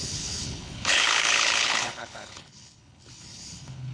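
Cordless impact wrench hammering for about a second, loosening the nut on a Honda PCX scooter's CVT pulley.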